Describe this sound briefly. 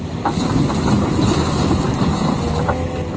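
Caterpillar excavator's diesel engine running steadily under load, with short hydraulic whines that rise and fall in pitch. Scattered cracks and knocks of splintering wood and debris come as the bucket works the demolition rubble.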